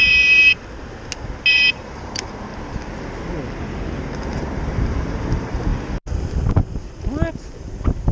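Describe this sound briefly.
A high-pitched horn sounding in four short blasts.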